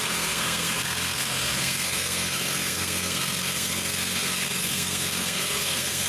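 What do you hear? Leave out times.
Makita 40V XGT mid-torque impact wrench hammering steadily as it drives a 12 mm by 300 mm screw into timber.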